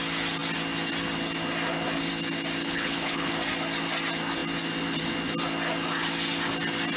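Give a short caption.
Titan pressure washer running steadily: its motor hums under the hiss of the water jet spraying onto a plastic sun lounger.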